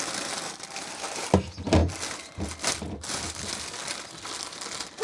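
A clear plastic bag crinkling and rustling as lettuce is handled in it, with a couple of dull knocks about one and a half seconds in.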